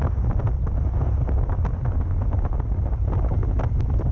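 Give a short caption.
Steady wind buffeting the microphone of a camera on a Harley-Davidson Road King at road speed, with the low rumble of the motorcycle's V-twin engine underneath.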